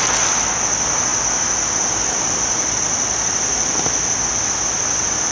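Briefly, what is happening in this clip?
Steady high-pitched chorus of insects, with a few faint clicks over it.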